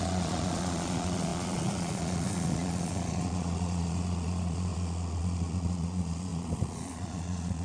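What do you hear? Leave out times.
Kubota tracked rice combine harvester running close by.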